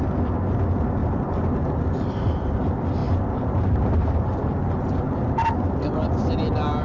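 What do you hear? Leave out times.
Police cruiser's engine and tyre-and-wind noise heard from inside the cabin during a pursuit at about 100 mph, easing toward 80 mph: a loud, steady low rumble with a hum, with scattered short clicks.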